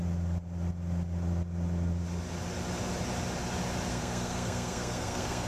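Piper Warrior III's four-cylinder Lycoming piston engine and propeller droning steadily, heard inside the cabin in flight. About two seconds in, the low drone fades into a broader, hissing rush of air and engine noise.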